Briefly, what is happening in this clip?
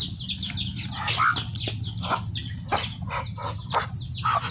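Chicks peeping in quick, high calls almost without a break, with short clucks from a hen feeding among them.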